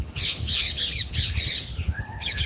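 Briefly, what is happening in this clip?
Birds chirping and calling over insects in open country.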